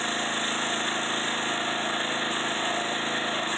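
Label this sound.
generator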